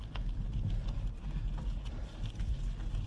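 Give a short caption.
Gravel bike rolling over a gravel track: a steady crunch and rattle from the tyres and bike with scattered clicks and knocks, under heavy wind buffeting on the action camera's microphone.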